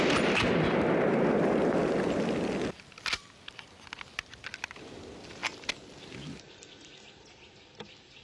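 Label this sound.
rifle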